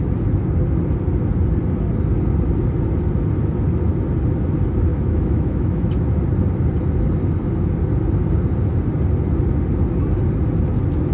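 Steady cabin rumble of an Airbus A321neo in descent: airflow and the CFM LEAP-1A turbofans, heard from inside the cabin.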